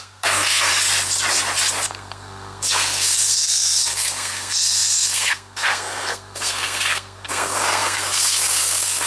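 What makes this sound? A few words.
air spray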